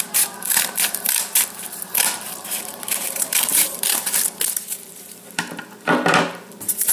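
Scissors cutting along the edge of a kraft-paper bubble mailer: a quick run of sharp snips and paper crunches, then a pause and a louder burst about six seconds in.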